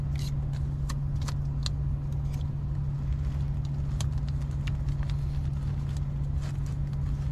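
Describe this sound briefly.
Heat pump air handler running with a steady low hum, while foil-jacketed flex duct crinkles and scrapes under hands pressing it down to seal a leak at the cabinet connection.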